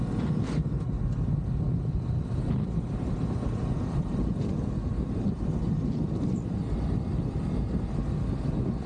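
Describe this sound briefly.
Ducati DesertX's 937 cc V-twin engine running at a steady cruise on a gravel road.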